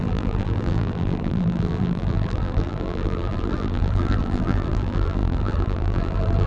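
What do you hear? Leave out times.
Outdoor street ambience: a steady low rumble of traffic and wind on the microphone.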